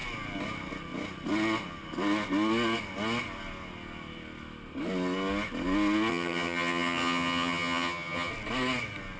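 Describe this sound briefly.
2005 Kawasaki KX125 two-stroke dirt bike with a shorty FMF exhaust being ridden, the engine revving up and easing off over and over, its pitch climbing with each burst of throttle.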